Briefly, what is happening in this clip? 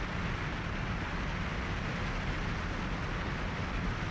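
Cessna 182's six-cylinder piston engine and propeller droning steadily in cruise flight, a low hum under a steady rush of noise.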